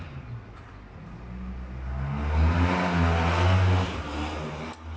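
A motor vehicle's engine passing by, growing louder to its loudest about three seconds in and then fading away.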